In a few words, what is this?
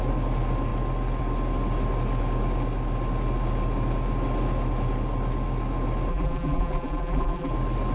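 weather radio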